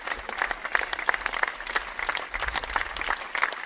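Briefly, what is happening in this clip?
Audience applauding.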